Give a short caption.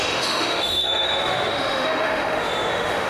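Basketball game on a hardwood gym floor: a ball bouncing and sneakers squeaking in short, high chirps, echoing in a large gym.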